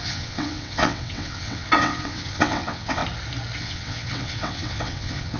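Wooden spatula stirring and scraping grated coconut and roasted spices around a non-stick pan over a light sizzle of frying. The scrapes come irregularly, about one a second.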